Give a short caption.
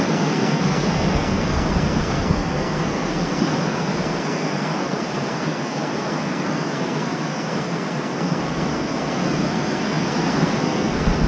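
Steady wash of surf, waves breaking over a rocky shelf and onto the sand.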